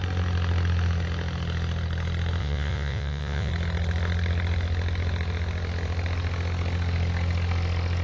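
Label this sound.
boat engine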